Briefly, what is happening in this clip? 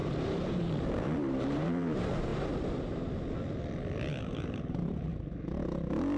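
450cc four-stroke motocross bike engine, heard close from an on-board camera, revving up and dropping back over and over as the bike races around the track.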